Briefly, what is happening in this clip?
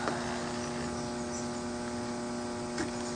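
Steady electrical hum with faint scratching and occasional light ticks from a hand checkering tool cutting lines into a walnut gun stock.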